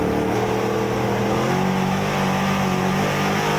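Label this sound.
race car engine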